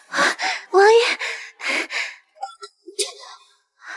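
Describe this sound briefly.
A woman's voice in short bursts without clear words, several in quick succession.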